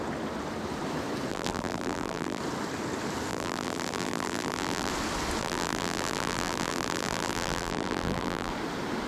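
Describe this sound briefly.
Fast river rapids rushing over rocks.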